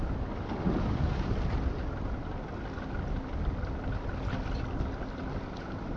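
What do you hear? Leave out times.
Wind buffeting the microphone over steady sea and hull noise on a small boat, with a few faint clicks.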